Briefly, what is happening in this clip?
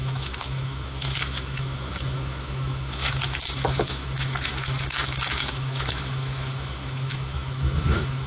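Clear plastic packaging crinkling and acrylic goods clicking as bagged acrylic stands are handled and stacked, in scattered bursts of rustles and light taps, over a steady low hum.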